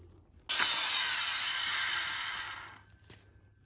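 A loud rush of hissing noise that starts abruptly about two-thirds of a second in and fades out over the next two seconds.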